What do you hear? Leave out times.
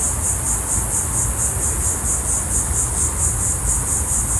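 Chorus of insects such as crickets or katydids: a steady, high-pitched trilling that pulses at an even, rapid rate.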